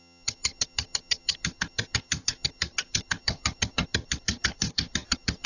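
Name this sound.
model kit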